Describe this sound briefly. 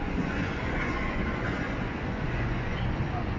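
City street ambience.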